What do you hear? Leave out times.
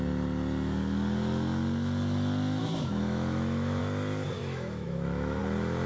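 Motorcycle engine revving hard during a burnout, held at high revs to spin the rear tyre in place. Its pitch sags and climbs back several times as the throttle is worked.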